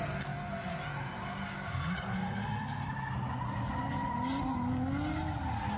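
Two drift cars sliding in tandem, their engines revving up and down at high rpm over the hiss and squeal of spinning tyres.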